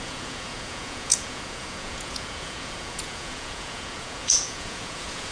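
About five faint, small plastic clicks from handling a 1x2 translucent LEGO brick and the tiny LED light board that fits into it, the sharpest about two-thirds of the way through.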